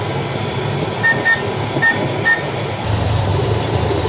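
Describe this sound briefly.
FLSun Super Racer delta 3D printer running a print, faint.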